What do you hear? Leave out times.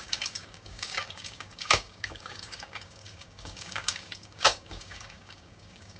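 Hands mushing and kneading a mass of old slime and putty: wet, sticky squelching, with a few sharp snaps as the slime pulls apart.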